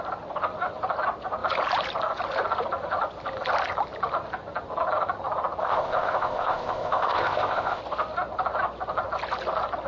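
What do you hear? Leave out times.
Dense, continuous chorus of male wood frogs calling at a spawning pool, the calls that decide the competition for females.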